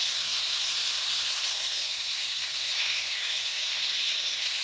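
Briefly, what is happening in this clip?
Seasoned striploin steak sizzling in a hot nonstick frying pan.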